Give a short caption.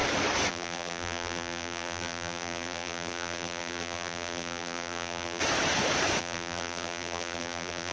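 Tropical rain falling steadily: an even hiss with many scattered single drop impacts.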